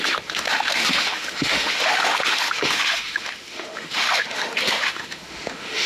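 Water splashing and dripping around a landing net held in the lake beside a float tube, with a netted trout in it, and small knocks of the net being handled.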